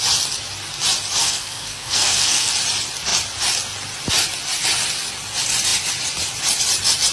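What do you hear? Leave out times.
Hot oil sizzling and crackling in a frying pan as cut hot dogs and pepperoni slices fry.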